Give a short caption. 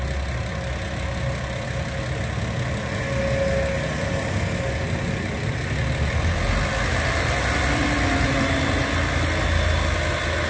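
JR 381-series electric limited-express train moving slowly along a platform.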